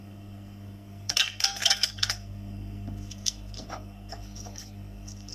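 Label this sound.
cashews dropping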